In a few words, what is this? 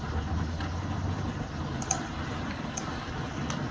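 mouse click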